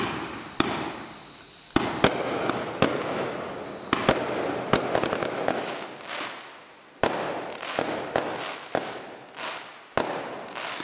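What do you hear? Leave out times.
Bright Star Fireworks Battleship compound barrage cake firing.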